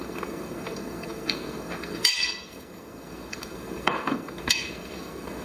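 Metal fork clinking against a ceramic plate, with one sharp clink about halfway through and a few more clinks and knocks near the end as the plate is set down on a glass cooktop.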